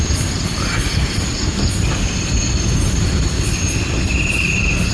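Night insects chirping in a steady high chorus, with a buzzy trill about four seconds in, over a continuous low rumble.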